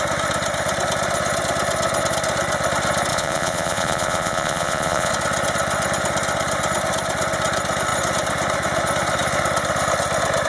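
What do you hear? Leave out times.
Motor Sich walk-behind tractor's engine running steadily as the tractor pulls a potato digger through the soil.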